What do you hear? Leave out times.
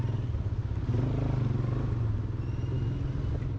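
Motorcycle engine running at low speed in slow stop-and-go traffic, a steady low drone, with the engines of surrounding scooters and cars around it. A few brief high squeaks come through now and then.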